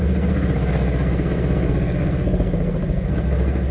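An engine running steadily, with a dense low rumble of rapid firing pulses.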